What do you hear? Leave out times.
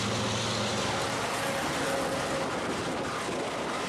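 Diesel-electric freight locomotives running under power as they pass close by, a steady engine hum over rolling noise, with a faint steady whine in the later part.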